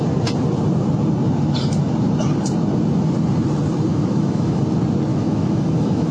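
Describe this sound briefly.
Airliner cabin noise in cruise: a steady, even roar of jet engines and rushing air, deep and unchanging. A few faint clicks come at scattered moments.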